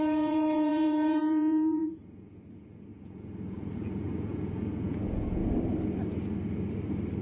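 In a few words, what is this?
train horn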